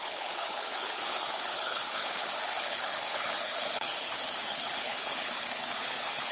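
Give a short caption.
Dong Cheng DMQ65 corded jigsaw running steadily as it cuts through a wooden board.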